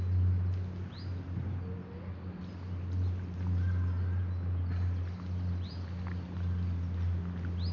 Heisingen, Essen, Deutschland - essen, lanfermanfähre, lake ambience
Am Ufer des Baldeney Sees an einem sonnigen Morgen im Frühsommer. Die Ambience des Sees mit Enten, Vögeln und dem Plätschern des Wassers am Seeufer. Ein Flugzeug kreuzt den Himmel. Im Hintergrund Spaziergänger.
At the seaside on a sunny early summer morning.The ambience of the lake with water and duck sounds. A plane is crosing the sky.
Projekt - Stadtklang//: Hörorte - topographic field recordings and social ambiences
Essen, Germany, 12 April 2014, 09:30